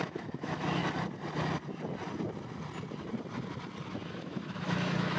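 A steady motor drone with a low hum that swells for a moment about a second in and again near the end.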